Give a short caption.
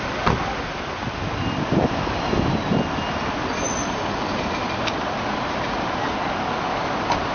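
Steady road traffic noise of a city street, with a few sharp knocks.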